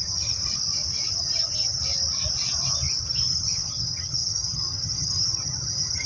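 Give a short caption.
Insects keeping up a steady, high-pitched chorus without a break, with scattered short ticks beneath it.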